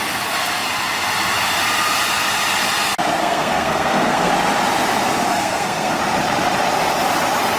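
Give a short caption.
Heavy off-road trial truck engine running and labouring as the truck crawls over rough ground.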